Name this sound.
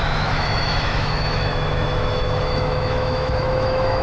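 RC jet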